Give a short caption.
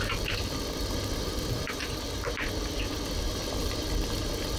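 Pot of radish and clam broth heating on the stove: a faint steady hiss with scattered small pops and clicks.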